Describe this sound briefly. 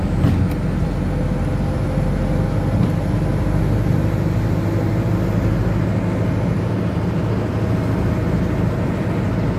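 Steady engine drone and tyre noise of a moving vehicle, heard from inside its cabin.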